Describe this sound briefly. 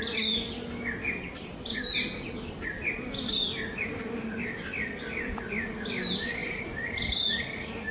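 Honey bees buzzing around flowers, a steady low hum.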